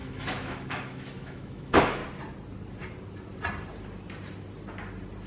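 Household cleaning handling noises: a few scattered knocks and taps as magazines and objects are lifted and set back down on a coffee table while it is wiped, with one sharper knock about one and a half seconds in.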